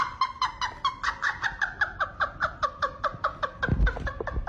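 A person laughing in a rapid, high-pitched cackle of short repeated bursts, about six a second, with a couple of dull thumps near the end.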